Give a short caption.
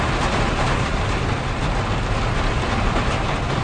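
Steady rain pattering on a window pane, with now and then a sharp drop tick, over a constant low rumble of freeway traffic.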